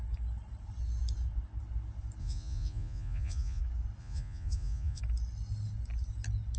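Knitting needles clicking and tapping against each other at an uneven pace as stitches are worked, with one sharper click about six and a half seconds in. A steady high hiss runs underneath.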